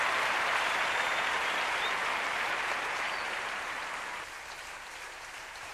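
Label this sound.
applause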